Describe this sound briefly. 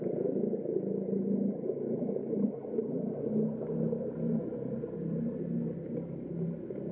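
A low, steady engine drone, typical of a boat's motor and propeller heard through the water at the seabed camera.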